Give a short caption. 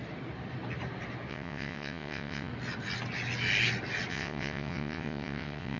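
Ducks quacking off and on.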